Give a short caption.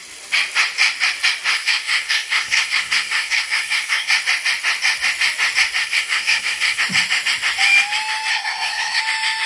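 Sound-fitted H0e narrow-gauge steam locomotive model.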